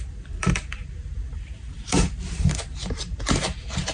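Tarot cards being handled on a wooden table: faint clicks and light slides of the cards as they are placed and gathered, with one sharper snap about two seconds in.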